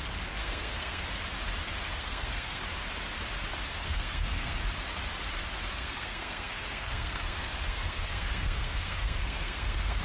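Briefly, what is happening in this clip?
Steady rain falling during a thunderstorm.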